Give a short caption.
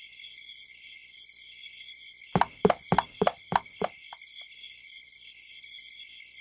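Crickets chirping in a steady, evenly repeating rhythm.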